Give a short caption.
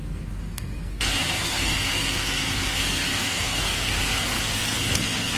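Steady loud hiss of factory machinery.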